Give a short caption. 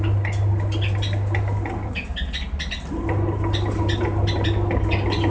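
BORK bread maker kneading dough in its pan: a steady motor hum with many short irregular clicks from the paddle working the dough.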